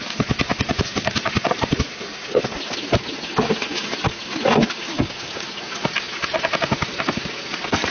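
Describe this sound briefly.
Irregular sharp knocks and thuds of hand work: a wooden stick tamping soil around bamboo posts and cut bamboo poles being handled and struck, over a steady background hiss.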